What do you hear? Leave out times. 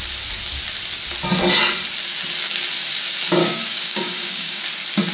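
Sliced onions frying in a black pan with a steady, high sizzling hiss. A few short knocks and rustles break in here and there as the onions are turned by hand.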